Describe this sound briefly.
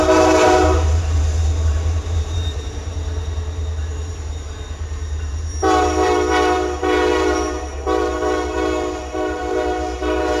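Locomotive air horn sounding a chord: two short blasts.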